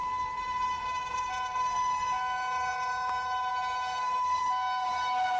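Indian Railways locomotive air horn held in one long blast, sounding several notes together, as an express train approaches; near the end the pitch drops as the locomotive passes.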